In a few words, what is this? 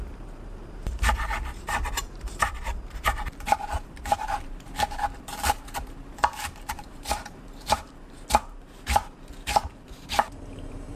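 knife chopping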